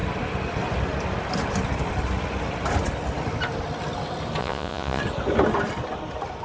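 Dongyang (TYM) TX76 tractor running at about 2,000 rpm and driving a rear-mounted RT210 rotary tiller through the PTO as it churns the soil. A steady engine rumble with irregular clanks and rattles from the tiller, the loudest a little before the end.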